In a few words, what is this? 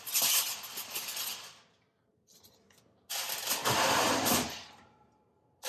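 aluminium foil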